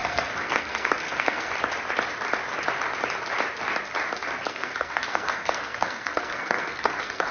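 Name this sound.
applause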